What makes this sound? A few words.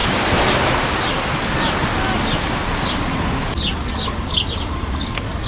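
surf and bird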